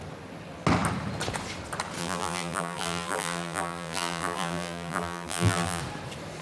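Table tennis ball clicking off bats and table: a sharp crack about a second in, then a quick run of light ticks, roughly three a second, and another sharp crack about five and a half seconds in. A brief rush of noise follows near the end.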